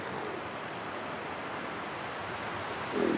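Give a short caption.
Corsican red deer stag belling in the rut, marking his rutting ground.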